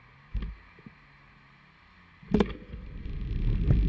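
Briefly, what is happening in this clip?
Handlebar-mounted camera on a moving mountain bike: a loud, low rumble of wind and trail vibration through the mount, with sharp knocks and rattles as the bike hits bumps.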